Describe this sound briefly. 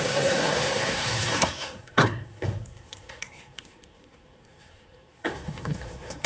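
A homemade metal lathe running steadily with a whine.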